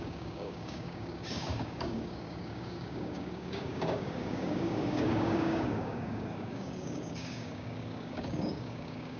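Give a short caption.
Automated side-loader recycling truck: its diesel engine runs steadily while the hydraulic arm lifts, dumps and sets down a wheeled recycling cart, with several sharp clanks and air hisses.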